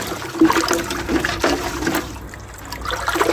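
Watery calcium carbonate slurry sloshing and swirling in a galvanized metal bucket as it is stirred with a plastic scoop, with irregular clicks and scrapes throughout.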